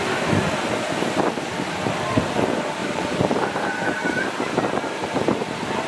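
Wind rushing and buffeting over the microphone of a rider on the circling Dumbo the Flying Elephant ride, over a steady hiss of splashing water from the ride's central fountain.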